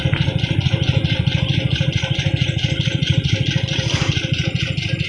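An engine idling steadily, its even beat at about a dozen pulses a second.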